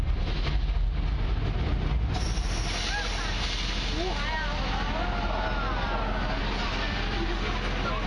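Studio Tour tram rumbling steadily as it rolls along, heavier in the first two seconds. From about three seconds in, wavering calls that rise and fall in pitch sound over the rumble.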